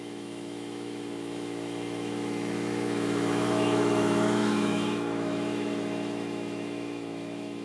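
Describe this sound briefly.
Walk-behind lawn mower's small engine running at a steady speed while cutting grass.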